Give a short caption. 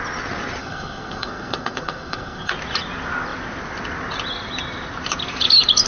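Small metallic clicks and one sharper tick of a ring spanner working the lock nut on a BMW M10 rocker arm's valve-clearance eccentric as it is snugged down, not overtightened.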